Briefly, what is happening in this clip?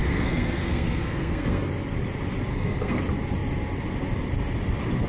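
Sumitomo 350 tracked excavator's diesel engine and hydraulics running under load as it digs and swings.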